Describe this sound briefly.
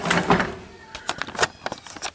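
Kitchen handling clatter at an open electric pressure cooker's stainless pot.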